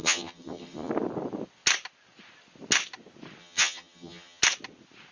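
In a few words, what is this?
gunshot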